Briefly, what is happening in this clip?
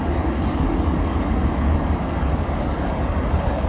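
Jet airliner taking off.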